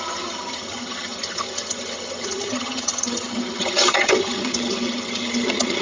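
Workshop handling noise of small metal parts being fitted to an old BMW motorcycle engine: scattered clicks and light knocks, with a loud cluster of knocks about three and a half seconds in. It cuts off abruptly near the end.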